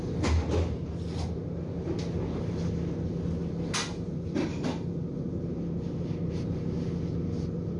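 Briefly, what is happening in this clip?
Inside a tram standing at a stop: the steady hum of its onboard equipment, with a few sharp clicks.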